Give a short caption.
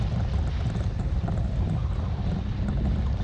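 Wind rumbling on the microphone over a small motorboat's engine running steadily as the boat moves through choppy water.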